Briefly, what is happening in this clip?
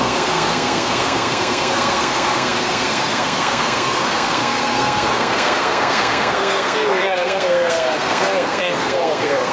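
Screw press and surrounding processing-plant machinery running steadily and loudly as the press discharges egg-shell press cake.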